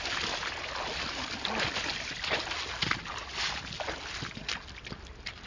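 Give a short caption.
Splashing and sloshing of shallow river water as a person wades through it in waders, with a trout in a landing net.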